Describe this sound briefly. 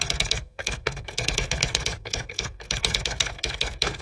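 Typing sound.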